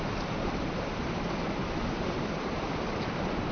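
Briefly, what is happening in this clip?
A small creek running over a shallow riffle: a steady rushing of water.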